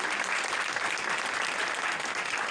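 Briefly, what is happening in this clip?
Audience applauding.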